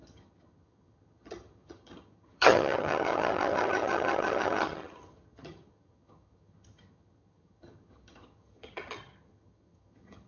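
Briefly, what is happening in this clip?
Land Rover Series 3 2.25-litre petrol engine being started.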